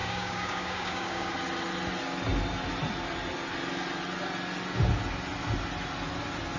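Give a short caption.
A steady low machine hum runs throughout.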